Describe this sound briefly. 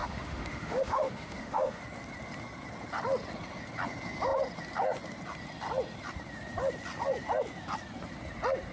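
Bulldog giving short, sharp barks and yips at irregular intervals, often two or three close together.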